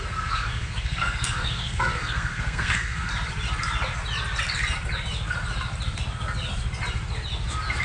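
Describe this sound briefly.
Many birds chirping and twittering in quick, overlapping calls, over a steady low hum.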